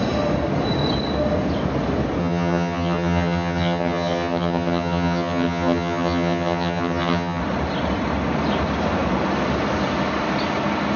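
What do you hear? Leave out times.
CTA 'L' rapid-transit train running on the track with steady rumbling wheel noise and squealing wheels: several high squeal tones come and go over the rumble.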